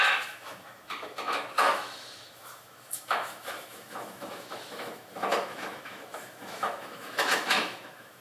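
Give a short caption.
Scattered clicks, scrapes and knocks of a screwdriver loosening screws on a refrigeration unit's stainless-steel side panel, with the panel being handled.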